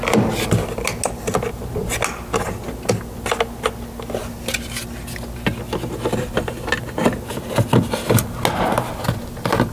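Plastic trim covers on a Ford Bronco rear door panel being handled and pressed into place: a scattered series of sharp plastic clicks and taps, over a faint steady hum.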